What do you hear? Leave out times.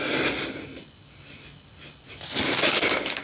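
A long soft sniff at a wax melt held to the nose.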